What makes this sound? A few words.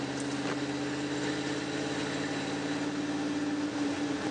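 truck engine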